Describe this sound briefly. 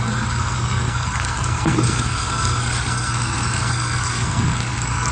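Bathroom sink faucet running steadily into the basin, with three sharp clicks as it is handled. The faucet's hot side leaks around the handle stem, which the plumber puts down to a cartridge body needing replacement.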